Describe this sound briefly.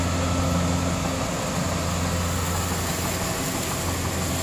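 Kubota tracked combine harvester running steadily while it harvests rice: a continuous diesel engine drone with the machine's working noise.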